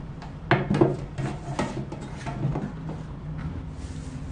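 Metal baking trays being handled: two sharp knocks a little under a second in, then lighter taps and a hand rubbing on the tin.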